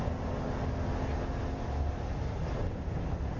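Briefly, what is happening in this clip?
V8 race car engine running hard at speed, heard from inside the cockpit: a loud, steady low drone.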